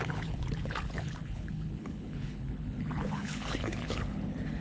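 Brief rustling and light splashing as water-spinach stems are handled in shallow pond water, in two clusters: one near the start and one about three seconds in. A steady low hum runs underneath.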